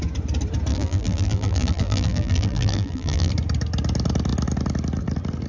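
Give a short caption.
V-twin motorcycle engine running loudly with a fast, even beat, blipped up and down.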